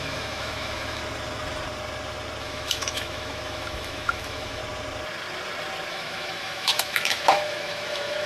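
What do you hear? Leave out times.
Car tyre rolling over and crushing plastic toys.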